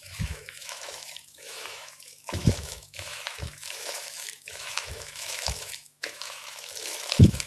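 A gloved hand squeezing and kneading sticky, wet dough in a bowl: irregular wet squelching, with a few dull knocks, the loudest about two and a half seconds in and near the end.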